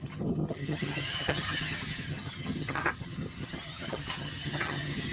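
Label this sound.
fishing reel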